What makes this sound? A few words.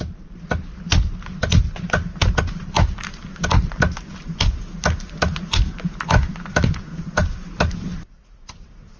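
knife chopping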